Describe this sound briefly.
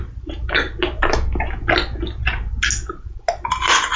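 Close-miked chewing of a Magnum chocolate-coated ice cream bar: irregular crisp crackles of the thick chocolate shell breaking, mixed with wet mouth sounds.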